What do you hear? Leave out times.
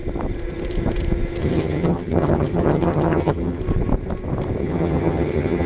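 A 24V 450W electric cart motor running under load, its whine holding a steady pitch that creeps slowly upward, over rumble of small tyres on asphalt and wind buffeting the microphone.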